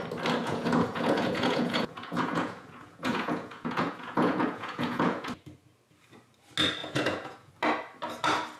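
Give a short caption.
Metal clinking, tapping and scraping of hand tools on bathtub drain and overflow fittings, in three bouts with short pauses between.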